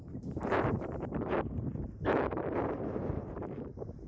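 Wind buffeting an outdoor camera microphone: a steady low rumble with a few short, louder gusts about a second in and again past two seconds.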